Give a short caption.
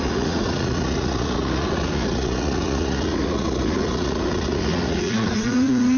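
Snowmobile engine running as it is ridden, its pitch rising and falling as the throttle is worked.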